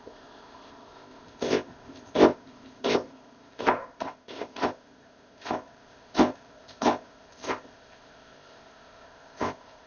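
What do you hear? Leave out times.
Chef's knife chopping green onion on a plastic cutting board.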